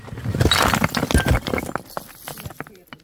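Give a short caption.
Large rocks knocking and scraping against stone as they are shifted by hand, in irregular bursts.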